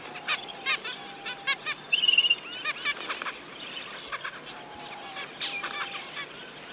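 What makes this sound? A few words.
zebra finch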